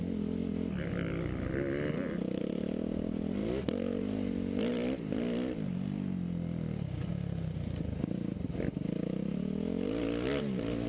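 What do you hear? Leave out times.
Suzuki RM-Z motocross bike's single-cylinder four-stroke engine, heard from the rider's helmet, revving up and dropping back again and again as the rider opens and closes the throttle and shifts gears around the track.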